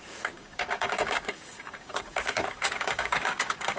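Typing on a Sinclair QL's membrane keyboard: quick runs of light key clicks with a short pause near the middle, as the repaired keyboard is tested.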